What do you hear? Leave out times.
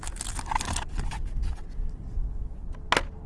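Handling noise from unboxing an airsoft pistol: cardboard box, plastic wrap and paper instructions rustling and crinkling, with scattered sharp clicks and taps, over a steady low rumble.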